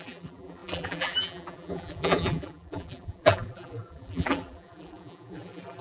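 Close-up household handling sounds: a string of clicks, knocks and rustles, as of a door and objects being handled, with the sharpest knock about three seconds in and a few faint high squeaks about a second in.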